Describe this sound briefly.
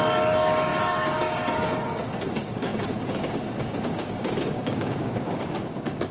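A train.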